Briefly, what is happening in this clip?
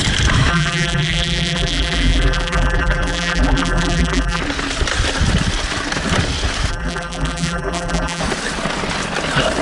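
Mountain bike rolling along a dirt forest trail.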